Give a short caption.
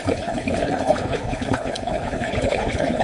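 Scuba diver breathing through a regulator, heard underwater.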